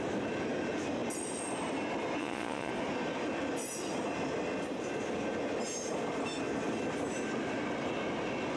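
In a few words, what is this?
freight train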